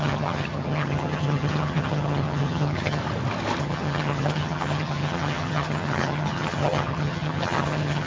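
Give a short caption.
Wind buffeting the microphone in a steady low rumble, with small waves lapping and splashing at the shore as many brief crackles.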